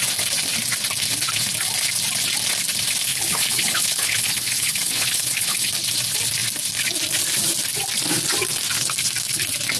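Hot oil in a karahi sizzling as battered fritters fry: a steady crackling hiss with scattered small pops.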